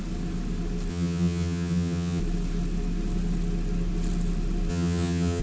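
A steady low mechanical hum, with a few faint soft ticks or rustles now and then.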